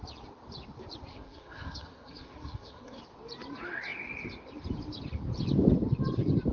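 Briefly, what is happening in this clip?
Small birds chirping over a wall, a rapid run of short high chirps with a few lower calls among them, and faint children's voices at play.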